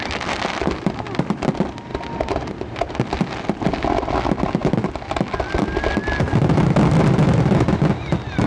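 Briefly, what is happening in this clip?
Fireworks display.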